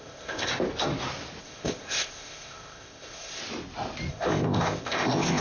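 Metal clunks and scraping as a Land Rover 2.25 diesel engine, hanging from a hoist chain, is rocked and worked loose from the bell housing. A few single knocks come first, then the scraping and clunking grow louder and busier in the last second or two.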